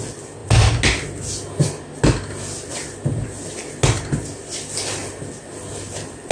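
Bread dough being kneaded by hand on a floured stone countertop: soft slaps and thuds as the dough is pushed and folded, with two loud thumps, about half a second in and near the end.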